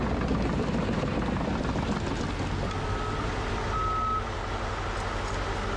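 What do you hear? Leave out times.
Heavy diesel engines of a bulldozer and a dump truck running steadily while the truck, stuck in loose gravel, is pulled out by chain.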